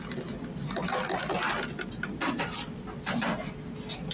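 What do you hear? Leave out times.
Pencil drawing along a plastic ruler on paper.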